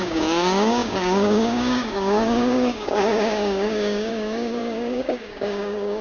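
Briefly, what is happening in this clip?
Mk2 Ford Escort rally car engine revving hard through the gears at speed, its pitch repeatedly climbing under full throttle and dropping at each gear change or lift.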